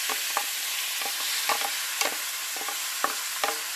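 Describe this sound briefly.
Diced raw chicken breast sizzling in hot oil in a frying pan.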